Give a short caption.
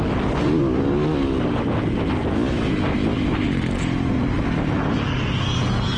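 Yamaha YZ450FX's single-cylinder four-stroke engine under way on a motocross track, its pitch rising and falling with the throttle, over steady wind noise.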